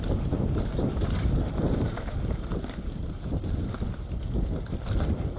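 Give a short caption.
Nukeproof Mega 275 enduro mountain bike descending a dirt trail: tyres rumbling over the ground, wind buffeting the action camera's microphone, and rattles and clicks from the bike over bumps.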